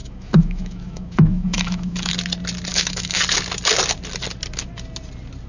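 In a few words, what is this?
card pack wrapper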